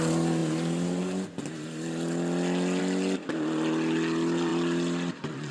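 Rally car engine held at high revs under full throttle. Its note rises slightly, and it is cut off sharply three times, about every two seconds.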